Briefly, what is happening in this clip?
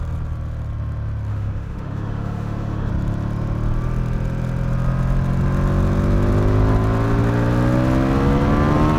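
Motorcycle engine heard from onboard, accelerating hard through several upshifts, each climb in pitch cut short by a brief dip at the gear change.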